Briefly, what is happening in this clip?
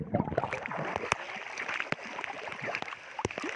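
Muffled sound of water heard from a phone camera held underwater: low rumbling and gurgling with many scattered knocks and clicks.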